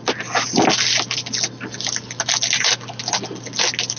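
A trading-card pack's foil wrapper being torn open and crinkled by hand: a run of irregular crackles and rustles.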